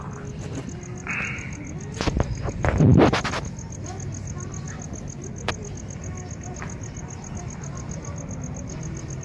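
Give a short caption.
Crickets chirping in a steady, high, pulsing trill.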